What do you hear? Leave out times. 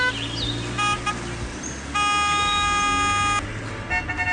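A horn honking: a few short toots.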